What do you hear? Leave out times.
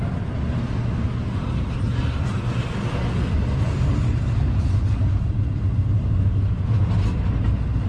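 CSX intermodal freight train's double-stack well cars rolling past, a steady low rumble of steel wheels on rail.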